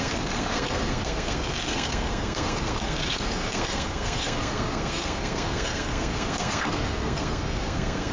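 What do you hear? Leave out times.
Quilted nylon coat fabric rustling and crinkling as it is handled, with a few sharper clicks.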